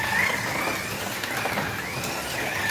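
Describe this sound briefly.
Two Porsche 911 slot cars, a Fly and a Scalextric, lapping a plastic track, their small electric motors whining.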